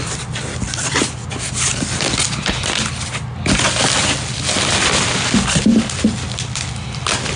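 A package being opened by hand: irregular crinkling and rustling of packaging, with a few louder handling knocks about five and a half seconds in.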